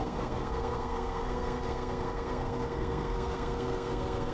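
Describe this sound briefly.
RPS Hawk DLX 250's single-cylinder, fuel-injected engine running while the motorcycle is ridden.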